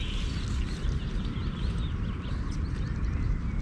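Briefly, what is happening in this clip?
Outdoor ambience by a fishing lake: a steady low rumble of wind on the microphone.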